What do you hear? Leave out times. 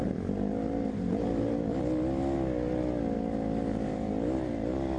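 Honda CRF150R dirt bike's single-cylinder four-stroke engine running under load on a trail ride, its pitch rising and falling over and over with the throttle, heard close up from the rider's helmet, with occasional knocks from the bumpy ground.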